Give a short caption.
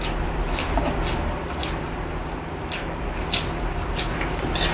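Close-up eating sounds: soft wet chewing of noodles.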